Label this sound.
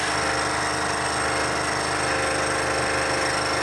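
milling machine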